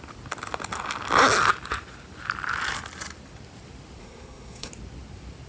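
A small plastic container of hard clay sprinkles being handled and the sprinkles tipped out into a hand, giving two short crunchy rattles, the louder about a second in and another about two and a half seconds in, with light clicks of pieces and plastic around them.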